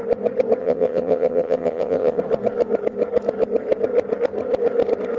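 Damru (dugdugi), the small hourglass pellet drum of a monkey show, rattled fast and evenly at about seven strokes a second, stopping suddenly near the end.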